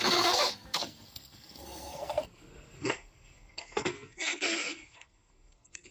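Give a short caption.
Skateboard on concrete: urethane wheels rolling, with several sharp clacks as the board's tail pops and the deck lands on a concrete bump.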